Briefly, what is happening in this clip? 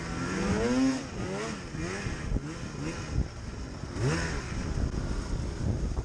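Polaris Axys Pro RMK 800's two-stroke twin engine revving under heavy load as the snowmobile climbs a steep snow slope.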